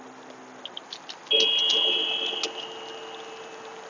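A timer's chime rings out about one and a half seconds in: a bright ringing tone that holds for about a second, then fades slowly. In this 20-second breathing cycle it is the long chime, the cue to inhale.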